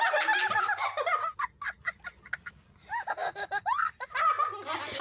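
Loud laughter: a man laughing hard, then a young child's high-pitched laugh in quick repeated bursts.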